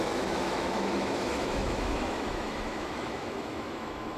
Soundscapes > Urban
Berlin - Metro Drive Away Cool
I recorded this while visiting Berlin in 2022 on a Zoom field recorder.
public-transport, fieldrecorder, germany, berlin, traveling